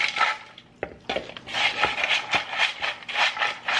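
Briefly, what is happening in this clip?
Tortilla chips being shaken and tossed in a plastic mixing bowl to coat them with salt, rattling and scraping against the bowl. A few sharp clicks come first.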